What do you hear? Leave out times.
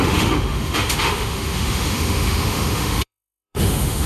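A tour coach's diesel engine running low and steady as the coach creeps past, with several clunks and rattles as it rolls over the steel ramp plates.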